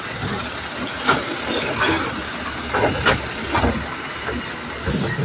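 Automated side-loading garbage truck's arm lifting and tipping a wheeled trash cart into the hopper: a string of clunks and knocks as the cart shakes out, over the truck's low running rumble.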